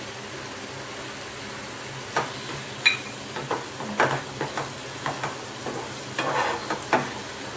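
Wooden spatula stirring and scraping a thick onion masala in a stainless steel frying pan, over a steady low sizzle of the masala frying in oil with its water cooked off. The scrapes and knocks start about two seconds in and come irregularly after that.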